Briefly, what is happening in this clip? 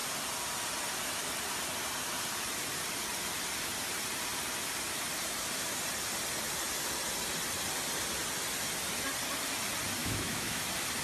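Heavy rain and floodwater pouring over a wall into a drainage channel: a steady, loud rushing of water.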